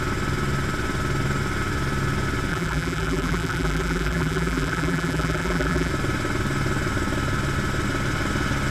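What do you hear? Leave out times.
Helicopter in flight heard from inside the cabin: a steady rotor and engine drone with a thin, steady high whine over it.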